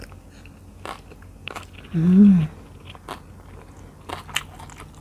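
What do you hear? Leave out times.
Close-up chewing of a mouthful of spicy tilapia larb and sticky rice: small wet clicks and crunches throughout.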